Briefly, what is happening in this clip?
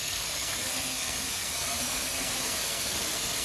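Fountain jets spraying and water falling back into the pool: a steady rushing hiss of splashing water.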